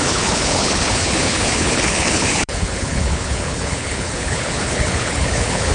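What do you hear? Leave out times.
Waterfalls pouring into rock pools: a steady rush of falling water that shifts in tone abruptly several times as it cuts from one fall to another.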